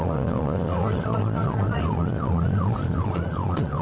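Police car siren in yelp mode: a fast, repeating wail sweeping up and down about three times a second, over the steady low rumble of the patrol car driving at speed.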